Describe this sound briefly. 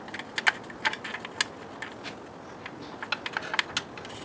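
Irregular light clicks and taps of screws and small parts being handled and fitted by hand.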